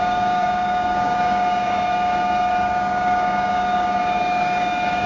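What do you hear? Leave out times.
Aircraft engines droning steadily in flight, heard from inside the cabin.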